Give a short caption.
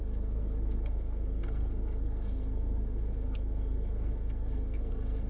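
Car engine idling steadily, heard from inside the cabin as a low hum, with a few faint clicks and rustles over it.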